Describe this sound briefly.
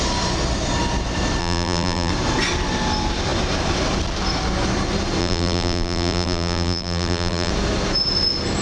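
Interior ride noise of a Volvo B7TL double-decker bus under way: the six-cylinder diesel engine drones low, its pitch stepping up and down several times as the bus changes gear and speed, over steady road noise.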